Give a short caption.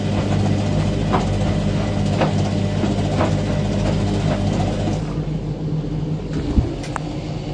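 Hoover front-loading washing machine rinsing on its Daily 59 Min programme: the drum motor hums steadily while wet, sudsy laundry tumbles and sloshes, with scattered small clicks and knocks.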